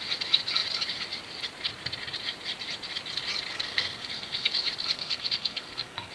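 Spoon stirring wood glue in a ceramic bowl: faint, fast, irregular ticking as the spoon works through the glue and knocks against the bowl.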